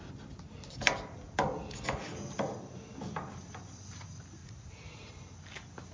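A handful of scattered knocks and clicks, handling noise at a stainless-steel gas grill, mostly in the first half, then only faint background.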